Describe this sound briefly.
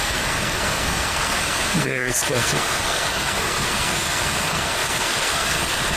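Steady rush of water running through a beaver dam, with wind buffeting the microphone at times.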